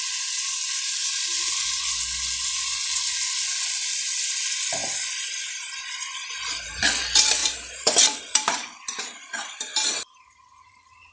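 Vegetables sizzling in hot oil in an aluminium pressure cooker, a steady hiss. From about six and a half seconds in, a spatula stirs them, scraping and knocking against the pot. Near the end the sound drops away abruptly.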